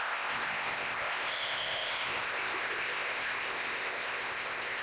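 Studio audience applauding steadily, a dense even clapping that fades a little toward the end, in response to a comedian's joke.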